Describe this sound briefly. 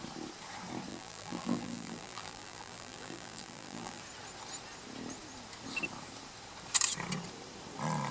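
Lions growling faintly and on and off, low rumbling snarls typical of a pride squabbling over a kill.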